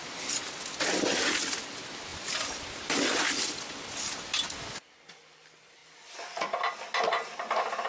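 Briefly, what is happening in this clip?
Lump-charcoal fire in a field forge, crackling and popping under a rush of air from a hand-driven blower.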